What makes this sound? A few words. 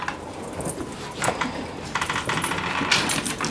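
dog tags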